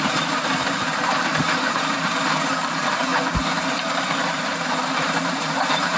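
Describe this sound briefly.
Xiaomi electric coffee grinder's motor running steadily while it grinds coffee beans.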